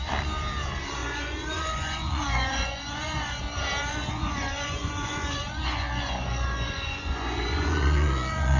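OS 55 HZ two-stroke glow (nitro) engine of a Tron Nitron RC helicopter running at high revs through a tuned pipe in flight, its pitch repeatedly rising and falling, loudest near the end.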